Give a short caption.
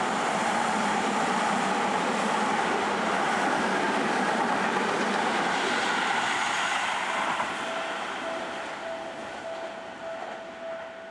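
Seibu 6000 series electric train passing through a station at speed without stopping.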